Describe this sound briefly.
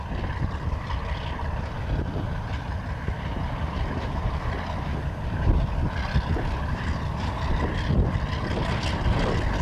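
ALCo RSD16 diesel locomotive hauling a freight train past at speed, engine running under load. The wheels clatter over the rails.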